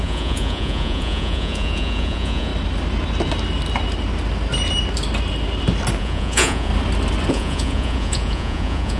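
Steady low hum and hiss of workshop background noise, with a few faint clicks of steel tweezers handling a small IC chip over the work mat in the second half.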